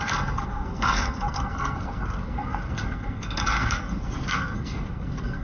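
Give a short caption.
Rose-ringed parakeet in a wire cage making scattered short, sharp clicks and rasps, about eight of them.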